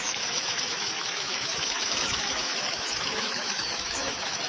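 Water splashing steadily: a fountain jet falling into a swimming pool.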